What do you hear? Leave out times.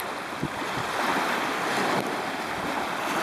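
Small waves of a freshwater lake lapping on a pebble shore, a steady rushing wash of water.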